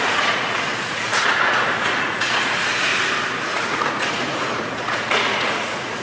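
Ice hockey play on a rink: a steady hiss of skates on the ice, broken by a few sharp knocks from sticks and puck, about three in all.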